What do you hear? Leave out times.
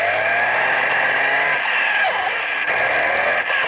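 Onboard sound of a WLtoys 104001 1/10-scale electric RC buggy being driven: the motor's whine rises and falls over and over as the throttle is worked. A steady high tone and the rattle and scrape of the tyres and chassis on the dusty concrete run underneath.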